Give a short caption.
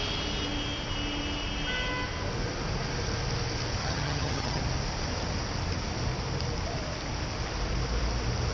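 Road traffic moving on a rain-soaked road: steady tyre hiss from cars and buses on wet tarmac.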